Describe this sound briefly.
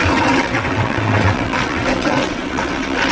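JCB 3DX backhoe loader's diesel engine running under load as its bucket digs and scrapes through loose rock, with many irregular knocks and clatters of stone.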